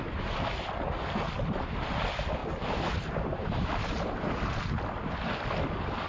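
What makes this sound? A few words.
water sloshing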